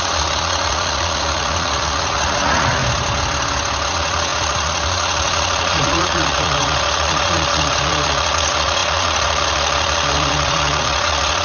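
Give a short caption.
Heavy utility truck engine idling close by: a steady low hum with a constant whine above it, with faint distant voices now and then.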